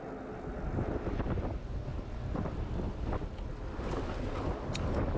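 Wind buffeting the microphone of a camera on a moving electric bike, a steady low rumbling rush.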